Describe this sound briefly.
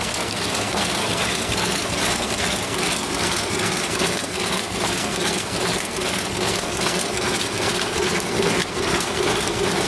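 Automatic cartoning machine for blister bottles running: a steady mechanical clatter of rapid, even clicks with a constant hum under it.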